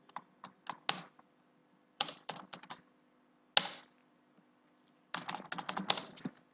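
Computer keyboard typing in short bursts of keystrokes: a few keys, a pause, another short run, a single hard key press near three and a half seconds in, then a quick run of keys near the end.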